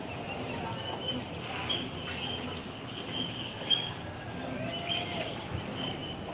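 A bird calling faintly in the background: short high chirps repeated roughly once a second, over outdoor hiss, with a few soft clicks.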